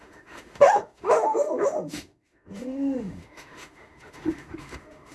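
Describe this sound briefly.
Dogs barking and yipping in loud bursts.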